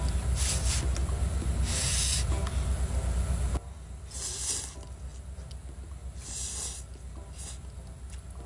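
Instant ramen noodles being slurped from a bowl: a series of short, hissing slurps a second or two apart, over a steady low hum that drops away about three and a half seconds in.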